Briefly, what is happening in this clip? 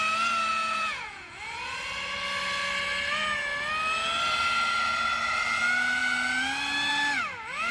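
Pro Boat Aerotrooper RC airboat's brushless motor and air propeller whining, the pitch rising and falling over and over as it revs up and down.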